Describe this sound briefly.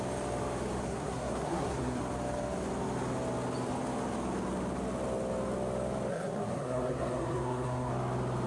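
Diesel engines of steel cargo barges running hard against the current through a sluice gate, over loud churning, rushing water.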